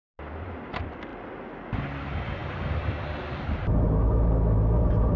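Jet boat engine running under way on a river, with water rushing past the hull. It starts after a brief silence and changes abruptly about two and four seconds in, where short clips are spliced together, getting louder and deeper at the last change.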